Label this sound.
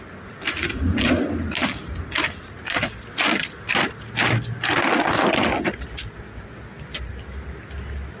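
plastic foil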